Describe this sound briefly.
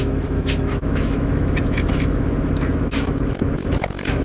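Screwdriver and small metal and plastic parts clicking and tapping as shock absorbers are unbolted and pulled off a Losi 8ight RC buggy's shock tower.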